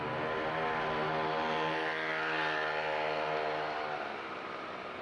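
Sóller electric tram's motors droning at a steady pitch as it runs. The drone swells, then fades, and cuts off about four seconds in.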